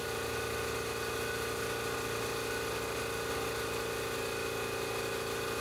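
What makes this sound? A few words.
car polisher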